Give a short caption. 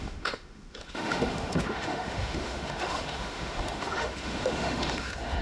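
Sea kayak paddling on a lake: paddle blades dipping and splashing irregularly, with water washing along the hull.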